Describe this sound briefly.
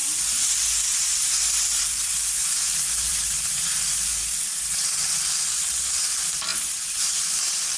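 Beef burger patties sizzling steadily on a gas grill's grates, with scattered sharp clicks and scrapes of metal tongs against the grate as the patties are lifted.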